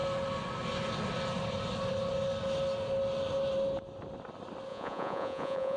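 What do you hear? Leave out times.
Airbus A320neo airliner taxiing, its Pratt & Whitney geared turbofan engines running at low thrust with a steady hum and a held mid-pitched tone.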